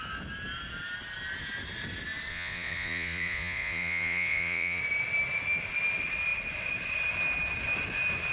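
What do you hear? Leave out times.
Tupolev Tu-154M's three rear-mounted Soloviev D-30KU-154 turbofans spooling up to takeoff power.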